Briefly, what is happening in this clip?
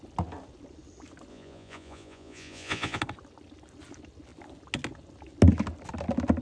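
Rice poured from a plastic sieve into a large aluminium cooking pot.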